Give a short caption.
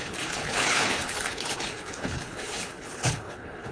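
Clear plastic packing crinkling and cloth rustling as a folded velvet suit is unwrapped and unfolded by hand.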